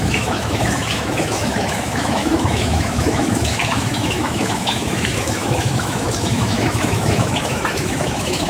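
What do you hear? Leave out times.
Heavy thunderstorm downpour: a steady rush of rain on a flooded concrete patio and a swimming pool, with water pouring off the roof edge. Sharp drip and splash taps come all through it.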